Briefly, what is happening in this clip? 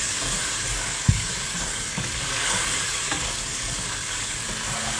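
Wet, freshly washed pieces of taro root (arvi) hitting hot oil in a pot and sizzling loudly at once.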